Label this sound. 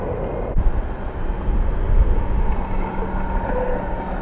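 RC motorcycle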